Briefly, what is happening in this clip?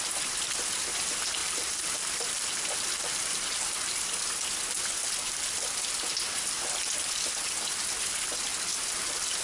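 Steady rain falling: an even hiss with many small drop ticks, unchanging throughout.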